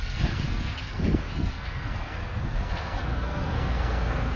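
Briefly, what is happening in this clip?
Outdoor street ambience: wind rumbling on the microphone over traffic going by, the sound changing abruptly at a few cuts.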